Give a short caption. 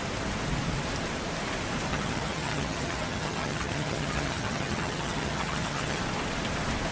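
Steady rain falling, with low rumbles of thunder now and then; the strongest comes late on.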